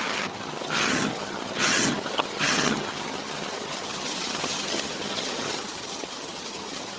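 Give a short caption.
Pork belly sizzling on a flat rock over a wood fire.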